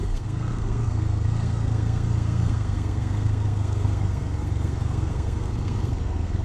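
Motorcycle engine running steadily at a low, even pitch while the bike rolls slowly along a rough dirt road, heard from the rider's own bike.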